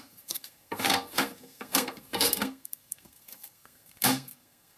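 Tempered-glass side panel being handled and fitted onto a PC case: several knocks and scrapes of glass against the metal case, the loudest about four seconds in.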